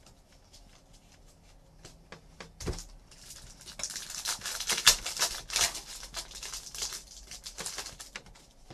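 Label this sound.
card pack wrapper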